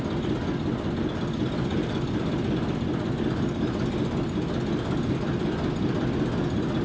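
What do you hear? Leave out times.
ALCO diesel switcher locomotive's six-cylinder turbocharged 539 engine idling steadily.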